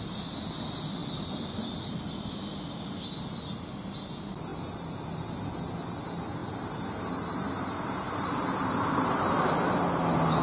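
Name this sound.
insects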